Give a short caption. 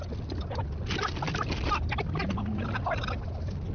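Wind rumbling on a handheld camera's microphone, with small handling knocks and rustles and a couple of brief stretches of indistinct chatter from people close by.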